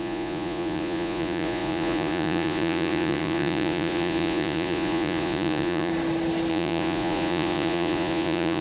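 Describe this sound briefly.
Electric air blower running with a steady hum, forcing air into a barrel of burning wood to make charcoal.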